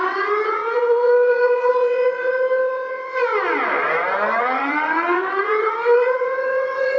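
Air-raid siren wailing: its pitch climbs and holds high, drops sharply about three and a half seconds in, then climbs back up and holds again.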